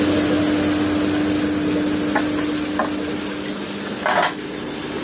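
Water in an aerated koi tank bubbling and fizzing, with a steady mechanical hum that fades out about two-thirds of the way through. A couple of faint clicks in the middle and two brief scuffing noises near the end.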